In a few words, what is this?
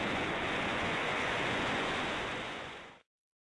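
wind noise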